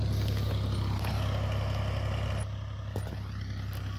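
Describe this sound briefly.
Fiat 480 tractor's three-cylinder diesel engine running steadily under load as it pulls a seed drill, growing fainter as it moves away.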